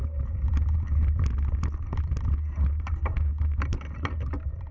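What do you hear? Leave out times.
Mountain bike riding fast over a rough dirt singletrack, heard from a camera mounted on the bike: heavy wind rumble on the microphone with constant rattles and knocks from the bike over the bumps.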